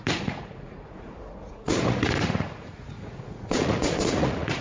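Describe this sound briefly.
Aerial fireworks firing and bursting.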